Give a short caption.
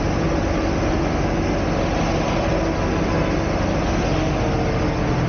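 A bus engine running steadily as the bus drives along, with road and traffic noise heard through the open window.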